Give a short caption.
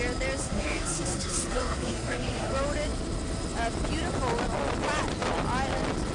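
Helicopter cabin noise: a steady drone of rotor and engine with no change in level, with a few faint steady high whines over it and voices here and there.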